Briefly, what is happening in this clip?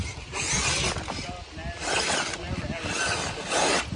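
Stock Axial Capra RC rock crawler climbing a rock crack: about four short bursts of electric motor and drivetrain whine with tyres scrabbling on slick rock.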